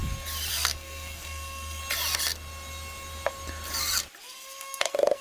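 Cordless Makita impact driver driving screws into a pine cover cap, in three short bursts about a second and a half apart, with a briefer burst near the end.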